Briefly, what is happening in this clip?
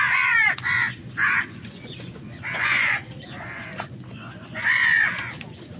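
A flock of house crows cawing while feeding.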